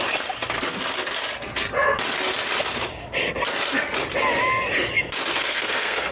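Hammers striking a metal computer tower case over and over: many quick, sharp metallic clanks.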